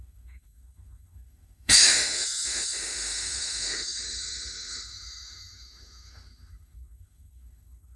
Sound effects > Other mechanisms, engines, machines
Pressure leak I made with my mouth. Made it for a college project.
boiling-water, steam, whistle